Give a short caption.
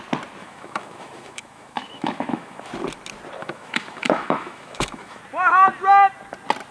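Paintball markers firing.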